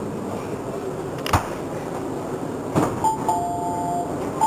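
Metro train door chime, a two-note high-then-low ding that starts about three seconds in and repeats every second and a half or so as the doors open, following two sharp clicks. Under it runs the steady noise of the train standing at the platform.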